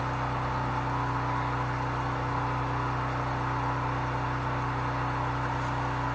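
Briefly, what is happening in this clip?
13-horsepower high-pressure sewer jetter's engine running steadily, with the hiss of water jetting.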